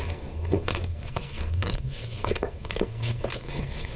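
Tarot cards being picked up and gathered into a deck by hand: irregular light clicks and rustles of card against card.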